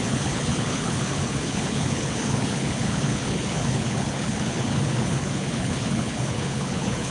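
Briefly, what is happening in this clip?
Steady machinery noise of a robotic palletizing cell, with the industrial robot arm and roller conveyor running: a constant low hum under an even hiss, with no pauses.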